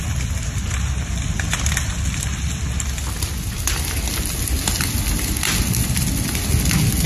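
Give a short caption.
A ground fire burning through pine-forest leaf litter and brush, crackling with scattered sharp pops over a steady low rumble.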